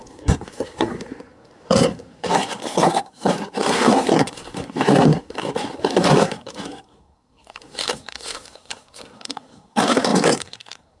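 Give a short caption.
Plastic tackle organiser box being handled and rummaged: the lid and compartment trays clatter and small pieces of tackle rattle inside, in a series of irregular clattering bursts with short pauses between.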